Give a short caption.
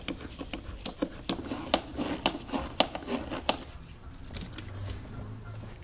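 Worm-drive hose clamp on a silicone intake coupler being tightened with a flat-blade screwdriver: a run of irregular small metallic clicks and ticks as the screwdriver turns the clamp screw.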